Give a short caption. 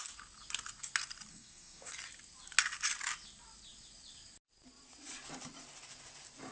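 Kitchen handling noises at a frying pan on the stove: a scatter of light clicks and scrapes of utensils over a faint steady hiss.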